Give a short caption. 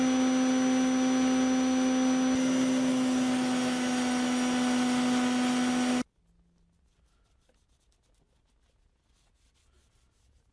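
Inverted belt sander running steadily while hardwood is pressed onto its belt, in two stretches.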